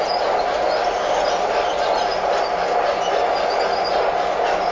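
MTH O scale model trains running on the layout: a steady hum of the motors and wheels rolling on the track.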